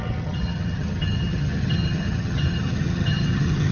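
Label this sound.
train horn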